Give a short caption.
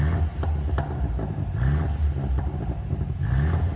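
Mercedes-Benz C200 (W205) engine revving through an Armytrix valvetronic exhaust, loud.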